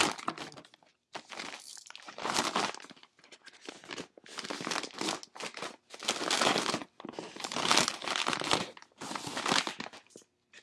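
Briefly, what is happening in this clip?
Plastic Cheetos chip bag crinkling and tearing as it is pulled open, in repeated bursts.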